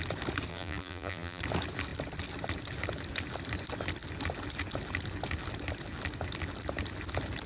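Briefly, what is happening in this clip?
A small bird chirping in two short series of high, falling notes, over a constant faint crackle of scattered clicks and a steady high hiss.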